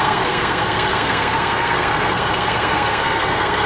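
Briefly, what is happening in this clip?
Tractor's diesel engine running steadily as it drives, heard from inside the cab.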